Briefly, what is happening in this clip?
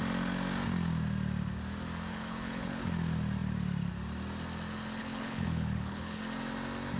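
Honda PCX 150 scooter's single-cylinder engine through a Krace 'standard racing' aftermarket muffler.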